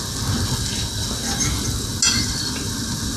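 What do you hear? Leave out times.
Butter sizzling faintly as it melts in a hot enamelled cast-iron pot on a gas flame while it is spread around.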